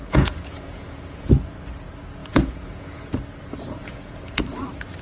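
Tarot cards being handled: about six separate sharp taps and clicks, roughly a second apart and loudest at the start, as the deck is squared and cut into piles on a cloth-covered table.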